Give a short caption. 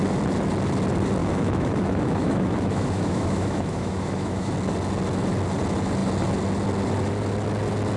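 Small propeller plane's engine running steadily, heard from the plane's onboard camera with wind noise.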